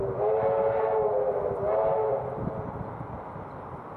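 Steam whistle of the K class steam locomotive K183, sounding a chord of several notes: a long blast of about a second and a half, then a shorter second blast straight after.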